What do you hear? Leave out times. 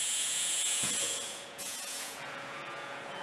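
Powered-up CNC vertical machining center running with a steady mechanical hum.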